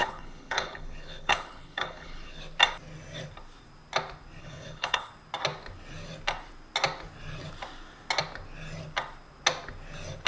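Alligator wrench working a hand tap into cast iron: a string of short metallic clicks and clinks, roughly two a second and unevenly spaced, as the wrench is turned and reset on the tap's square.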